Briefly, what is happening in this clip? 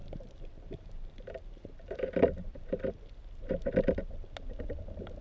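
Muffled underwater noise picked up through a GoPro's waterproof housing while freediving: a low rumble of water movement with scattered clicks and knocks.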